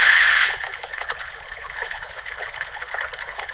Simpson Park Lake, Valley Park, Missouri, USA - Fishing Boat Electric Motor
Underwater hydrophone recording of fishing boat starting its electric motor and passing.